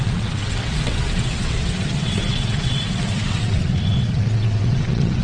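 Battered chicken deep-frying in a stainless steel fryer, the hot oil bubbling and sizzling steadily around the pieces, over a steady low hum.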